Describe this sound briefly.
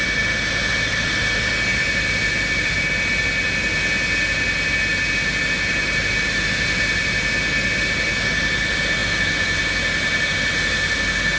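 McDonnell Douglas F-4E Phantom II's twin General Electric J79 turbojets idling on the ground: a steady high whine over an even rush of jet noise, unchanging throughout.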